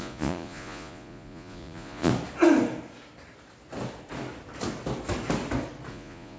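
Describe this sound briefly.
Boxing gloves landing in quick irregular thuds and slaps on gloves, arms and padded headgear during sparring.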